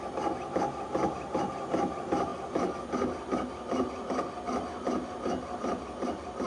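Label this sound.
metal filing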